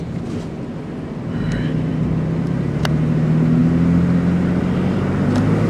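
Car engine pulling away and accelerating, its hum growing louder from about a second in, with road noise underneath.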